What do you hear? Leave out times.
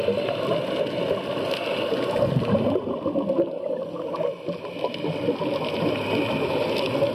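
Scuba divers' exhaled bubbles gurgling and rushing, heard underwater: a steady, dense bubbling with many small pops.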